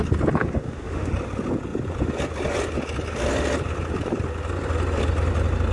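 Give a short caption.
Diesel engine of a Mecalac 12MX wheeled excavator running steadily, its level rising and falling as the machine works. A few sharp knocks of the bucket against concrete rubble.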